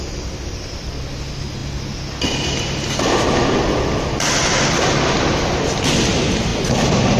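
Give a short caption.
Badminton rackets striking a shuttlecock in a doubles rally: about ten sharp hits at irregular spacing, each ringing on in a large echoing hall, with players' voices calling out between shots.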